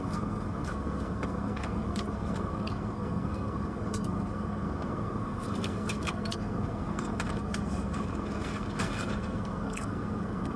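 Steady hum of an idling car heard inside the cabin, with scattered sharp crinkles from a foil food wrapper being handled and sounds of chewing.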